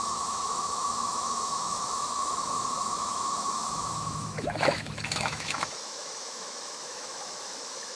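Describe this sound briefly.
Shallow stream running over rocks, a steady rushing wash.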